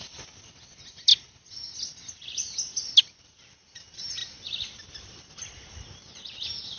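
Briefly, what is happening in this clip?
Wild birds chirping and calling in many short, high notes.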